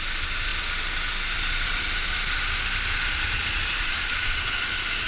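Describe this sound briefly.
Onboard sound of a Sodi rental go-kart's small engine running hard at racing speed, a steady high drone.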